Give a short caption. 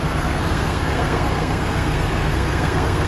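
Mitsubishi GX510 tractor's diesel engine idling steadily.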